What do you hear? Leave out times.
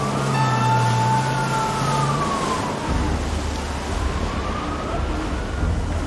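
A siren wailing slowly up and down, two long rising-and-falling sweeps, over the steady rush of breaking surf.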